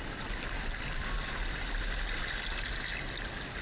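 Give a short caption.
Shallow sea water lapping and trickling over shell-covered rocks at the shoreline, a steady wash with a few small splashes.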